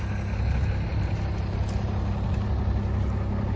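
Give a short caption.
International DT466 inline-six diesel in a 1988 International S1900 truck, idling steadily.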